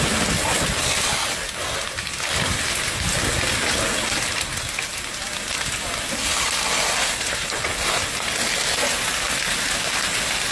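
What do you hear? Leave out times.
A fully involved structure fire burning, a steady hiss dense with crackling.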